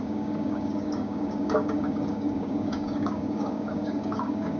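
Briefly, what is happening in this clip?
Reef aquarium running: water trickling and dripping into the overflow weir over a steady hum from the tank's pumps. Scattered light clicks come from hands handling the plastic light mount on the tank rim.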